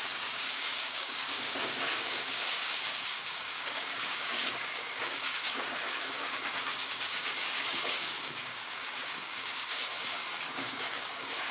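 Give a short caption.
Corded electric pet clippers running steadily while shaving a husky's short undercoat, a continuous hiss with a faint steady whine underneath.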